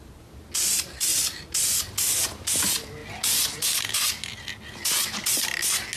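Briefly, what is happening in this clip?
Aerosol spray can of VHT high-temperature clear coat spraying in many short hissing bursts.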